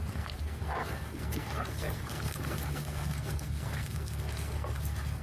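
A German Shepherd making a few brief sounds, over a steady low hum and scattered light clicks.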